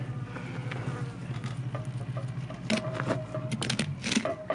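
A fly buzzing close by while a knife is worked along a hanging wild boar carcass's backbone, with a few sharp clicks, the loudest about three seconds in and several more near four seconds.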